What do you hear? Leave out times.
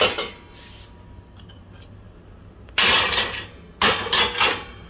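Stainless steel pots, bowls and a steel kadai clanking against each other and the wire racks as they are loaded into a dishwasher, in several separate clatters with short pauses between.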